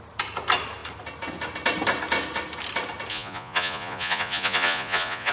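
Hand ratchet wrench clicking in quick runs as bolts are turned loose, metal on metal.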